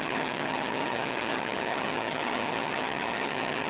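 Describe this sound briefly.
Heavy truck pulling a Culemeyer road trailer loaded with a railway hopper wagon, its engine running and the trailer's many tyres rolling past at walking pace.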